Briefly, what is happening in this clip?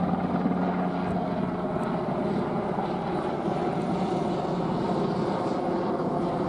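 Military Eurocopter AS532 Cougar helicopter flying overhead, its rotor and turbines making a steady drone.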